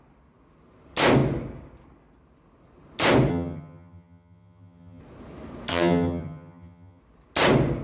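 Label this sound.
rifle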